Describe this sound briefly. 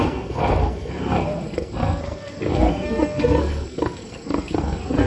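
Pigs, young breeding sows in their pens, grunting and calling, the calls overlapping one another without a break.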